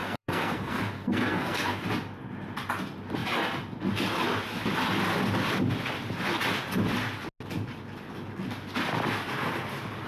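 Protective plastic film being peeled off aluminium composite cupboard panels and crumpled by hand, rustling unevenly. The sound drops out abruptly twice, briefly.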